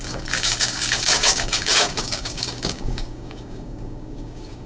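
A foil trading-card pack crinkling as it is picked up and torn open: a dense rustle for about two seconds, followed by softer shuffling of the cards.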